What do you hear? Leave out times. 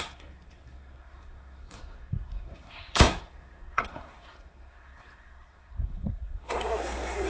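A few knocks and clicks.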